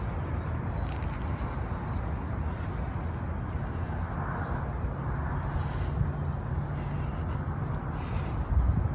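A man breathing hard and letting out a long low groan from the strain of holding a deep horse-stance squat, with a short thump near the end, over steady background noise.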